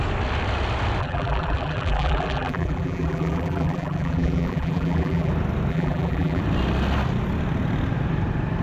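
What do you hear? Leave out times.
Motorcycle riding through city traffic, heard from the bike: a steady engine hum with road and traffic noise.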